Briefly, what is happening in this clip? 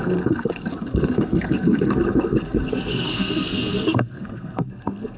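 Scuba diver breathing through a regulator underwater.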